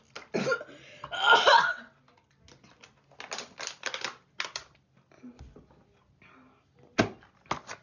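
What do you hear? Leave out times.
Thin disposable plastic water bottle crackling and crinkling in rapid, irregular clicks as it collapses while being chugged.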